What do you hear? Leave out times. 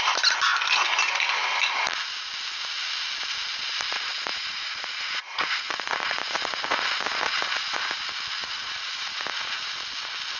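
MIG welding arc crackling and sizzling as beads are run around the steel hinges of a dump bed.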